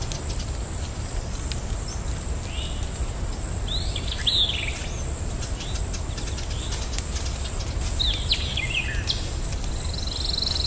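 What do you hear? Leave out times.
Birds calling over a steady low rumble and high hiss.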